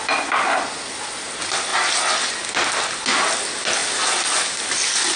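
A slotted spatula knocking and scraping in a non-stick frying pan as chopped onion is stirred in hot oil: several light knocks over a faint sizzle.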